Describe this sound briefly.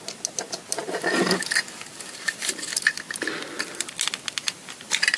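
Small screwdriver prising apart the glued ends of a plastic LED-tube driver housing.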